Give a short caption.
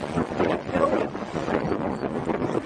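Wind buffeting the camera microphone in gusts that rise and fall, with a voice partly buried underneath.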